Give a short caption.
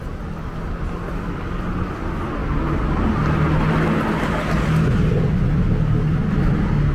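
A car driving past on the street.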